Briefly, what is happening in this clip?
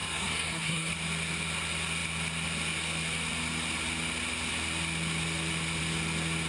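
Cessna 172's piston engine and propeller droning steadily in flight, with wind rushing over the wing-mounted camera.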